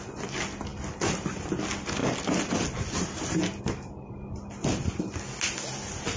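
Corrugated cardboard boxes being handled: an inner carton scraping against the outer shipping box as it is pulled out and set down, with rustling and a series of knocks, the loudest about two seconds in.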